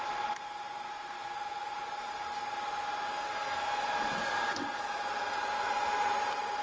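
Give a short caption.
Hot-air blowers of a ZC-C2 BGA rework station running steadily while heating a motherboard chip to reflow temperature: a continuous rushing hiss with a steady whine at one pitch.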